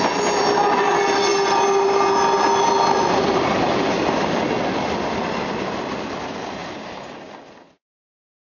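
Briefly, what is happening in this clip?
CSX freight train's cars rushing past at speed, wheels clattering over the rails.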